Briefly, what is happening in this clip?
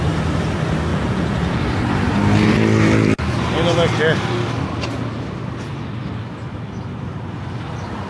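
Street traffic: cars and motorcycles running through an intersection.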